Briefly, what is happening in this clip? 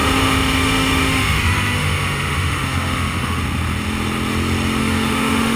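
Aprilia Tuono's 60-degree V-twin engine pulling hard through the gears.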